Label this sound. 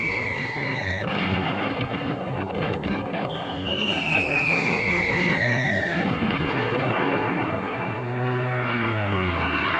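aerial bomb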